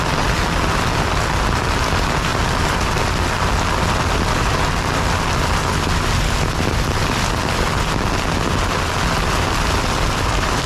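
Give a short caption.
Heavy rain pouring onto wet pavement and puddles: a steady, loud hiss of splashing drops.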